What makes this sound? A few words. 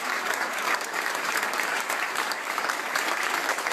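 applause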